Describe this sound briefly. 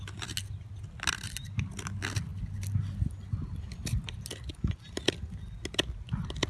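Hook knife shaving wood out of a carved spoon's bowl: short, irregular scraping cuts and light clicks of the blade.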